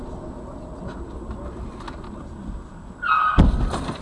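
A car running with steady road noise, then about three seconds in a short high squeal and a sudden loud crash of a collision, followed by a few rattling clicks.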